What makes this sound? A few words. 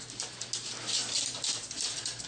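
dog claws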